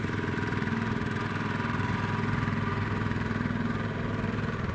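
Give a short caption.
Single-cylinder diesel engine of a Kubota two-wheel walking tractor running as the tractor churns through mud, its sound changing abruptly a few times.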